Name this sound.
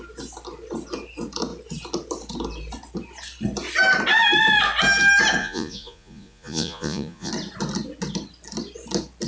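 rooster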